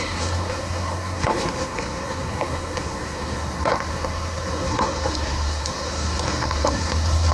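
Sharp wooden clicks and knocks as wooden lacing pins are worked through the front seam of a canvas tipi. There are three louder knocks spread over several seconds and a few fainter ticks between them.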